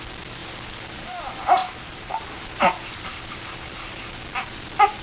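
An infant makes a few short, soft vocal sounds: little coos and squeaks, spaced a second or so apart from about one and a half seconds in.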